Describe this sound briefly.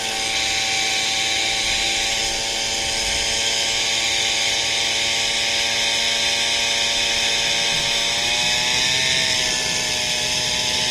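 A homemade turbocharger jet engine running, with a gas leaf blower held to the compressor inlet. The blower's small engine drones at a steady pitch under the turbo's high whine.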